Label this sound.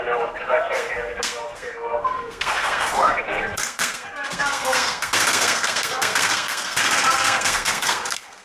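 airsoft gun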